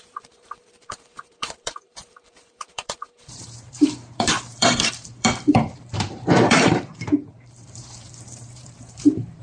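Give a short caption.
A fork clicking and scraping against a plate as instant noodles are tossed with chilli sauce.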